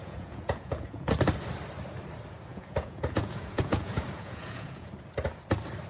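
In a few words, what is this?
fireworks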